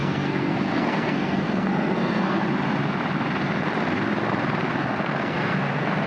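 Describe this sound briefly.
Robinson R44 helicopter in flight: a loud, steady drone of its piston engine and rotor with a few low hum tones, unchanging throughout.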